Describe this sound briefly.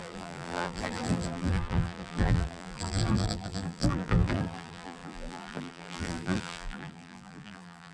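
A kayak being paddled: paddle strokes splashing and dripping, with clicks and occasional low thumps against the plastic hull.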